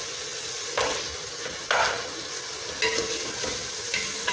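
Chicken pieces, onion and chickpeas sizzling as they fry in oil in a pressure-cooker pot while being stirred with a spoon. A few sharp clicks of the spoon against the pot come through the sizzle, the loudest about two seconds in.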